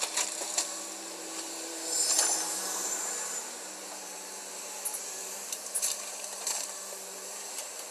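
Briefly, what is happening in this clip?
Kobelco hydraulic excavator's diesel engine running with a steady hum, with scattered knocks and scrapes as its bucket digs soil and dumps it.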